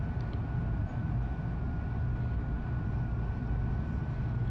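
Lennox indoor air handler running: the blower's steady low hum and rush of air, with a thin steady whine above it.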